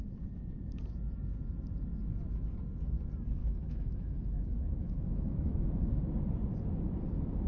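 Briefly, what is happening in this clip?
Cabin noise of an Airbus A320-family jet on its landing roll: a deep, steady rumble of engines and runway.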